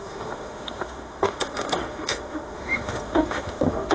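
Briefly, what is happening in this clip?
Handling noise from a handheld camera being swung about as the person filming moves.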